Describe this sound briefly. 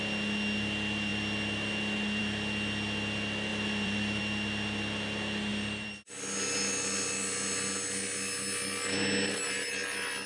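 Laguna Fusion 3 cabinet saw running steadily with a constant whine.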